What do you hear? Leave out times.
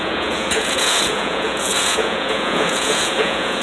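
Arc welding: a continuous crackling hiss from the welding arc.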